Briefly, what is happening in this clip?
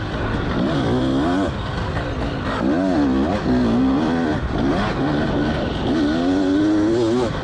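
A KTM 300 XC-W's 300 cc two-stroke single-cylinder engine with an Akrapovic slip-on exhaust, under race load, revving up and dropping back again and again as the rider accelerates, shifts and rolls off through the trail.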